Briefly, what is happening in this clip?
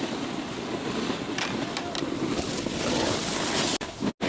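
Wind buffeting the microphone and snowboard edges scraping and chattering over snow during a run down the slope.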